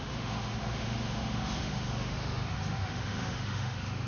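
A vehicle engine idling steadily with a low, even rumble.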